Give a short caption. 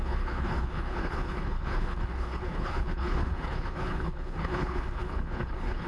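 Steady road-vehicle noise while on the move: a constant deep rumble with a steady hum, unchanging throughout.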